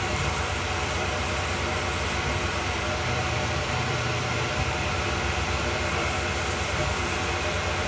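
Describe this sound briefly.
Tormach PCNC 1100 CNC mill drilling a tap-drill hole under flood coolant: the spindle and the drill cutting run steadily under the hiss of the coolant spray.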